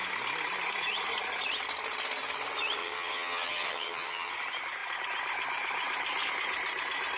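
Small electric motor and gearbox of a toy tractor whirring and grinding steadily while it pulls a loaded trailer through sand, with a few faint squeaks.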